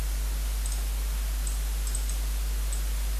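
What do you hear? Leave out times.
A steady low electrical hum with several faint computer mouse clicks scattered through it as plot cursors are moved.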